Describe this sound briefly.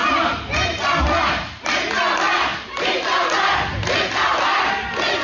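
Wrestling crowd shouting and yelling, many voices overlapping at once.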